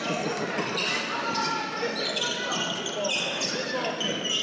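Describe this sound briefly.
A basketball being dribbled on a hardwood gym floor during live play, with a steady hubbub of shouting players and spectators echoing in the gym.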